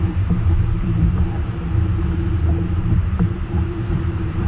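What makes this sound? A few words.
river rapids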